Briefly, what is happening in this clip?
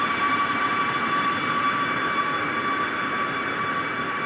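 Parked jet airliner's turbines whining steadily.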